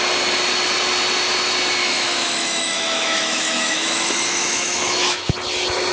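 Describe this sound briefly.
DeWalt jobsite table saw running with a steady high whine.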